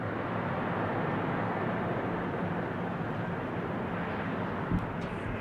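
FedEx MD-11 three-engine jet freighter on its landing roll after touchdown: a steady, fairly loud jet rush that slowly eases off.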